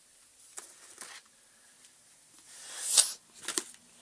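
Handling noise of clothing being rummaged through: soft fabric rustling with a few light knocks, and a louder rustle about three seconds in.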